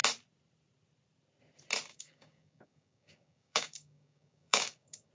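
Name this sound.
coins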